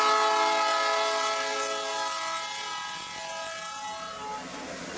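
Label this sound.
train horn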